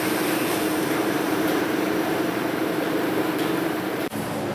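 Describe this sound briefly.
A machine runs with a steady hum and hiss.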